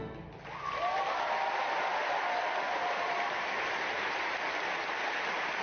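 A concert hall audience applauding as a symphony orchestra's last chord dies away. The steady, dense clapping starts about half a second in.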